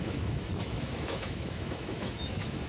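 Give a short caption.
Passenger train running through station-yard points, heard from the coach doorway.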